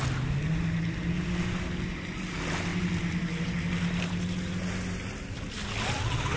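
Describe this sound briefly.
Wltoys WL913 brushless RC speedboat, running on a 4S lipo, buzzing out on the water, its motor note dipping and climbing in pitch as the throttle changes. Small waves and wind on the microphone rustle underneath.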